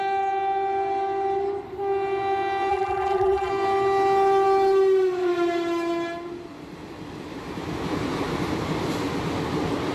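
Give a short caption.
Locomotive horn of a passing express train.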